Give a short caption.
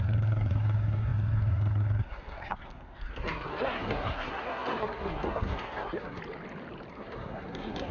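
Small waves washing up on the sand.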